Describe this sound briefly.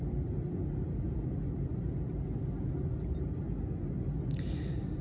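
Steady low rumble of a jet airliner's engines and airflow heard inside the cabin on approach.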